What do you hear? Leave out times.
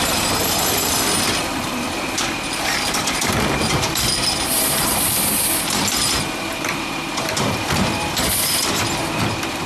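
Diesel engine of an Autocar ACX garbage truck revving up and down several times to drive the hydraulics of its McNeilus ZR automated arm as it grabs, lifts and dumps plastic wheeled carts. Sharp knocks and bangs from the carts being shaken into the hopper and set back down.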